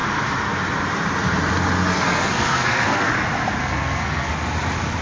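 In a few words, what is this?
car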